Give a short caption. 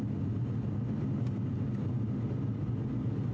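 Cabin noise of an ATR 42-600 twin turboprop climbing after takeoff: the steady drone of its Pratt & Whitney PW127 engines and propellers, a deep hum with faint steady whining tones above it.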